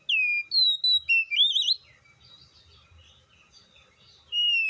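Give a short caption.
Oriental magpie-robin (Copsychus saularis) singing: loud, clear whistled phrases of sweeping notes that rise and fall.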